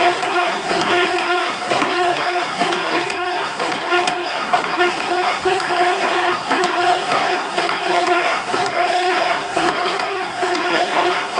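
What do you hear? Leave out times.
12-ton Coal Ironworks electric-hydraulic forging press running with a steady hum while it presses a texture into a hot round steel bar between texture dies.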